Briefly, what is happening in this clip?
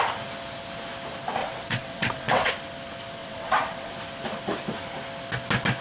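Ink blending tool being loaded on an ink pad and dabbed and swiped over a crackle-textured canvas.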